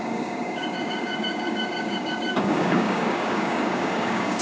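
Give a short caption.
London Underground S Stock train.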